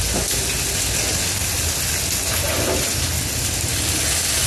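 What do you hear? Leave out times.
Meat sizzling on a barbecue grill, a steady hiss with a few sharp pops.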